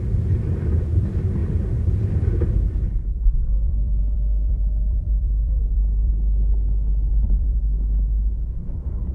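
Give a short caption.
Kitchen dishwasher running, its steady low churn and rumble picked up through contact microphones on the stainless steel door.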